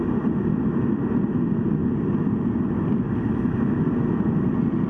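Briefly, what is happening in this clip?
Steady rushing airflow noise, with the hum of the model's drive mixed in, picked up by a camera riding on a radio-controlled model plane in flight.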